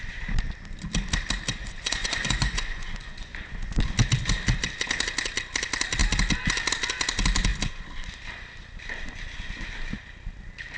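Paintball markers firing, rapid strings of sharp pops several shots a second, dying away near the end.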